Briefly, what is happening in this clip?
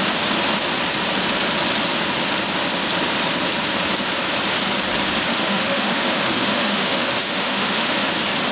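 Heavy rain pouring down onto a flooded paved tennis court, lawn and trees: a steady, even hiss.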